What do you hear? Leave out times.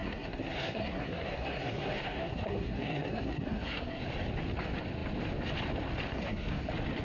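GMC Yukon driving slowly over a rough, wet dirt trail.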